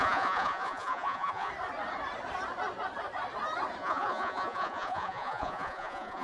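Seawater splashing and gurgling against a camera held at the water's surface, a dense, steady churning that starts and stops abruptly.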